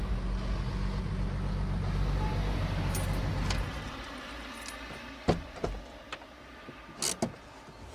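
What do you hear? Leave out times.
Mercedes-Benz Ponton 220A's straight-six engine running as the car is driven, heard from inside the cabin, its pitch rising and falling with the gears and revs.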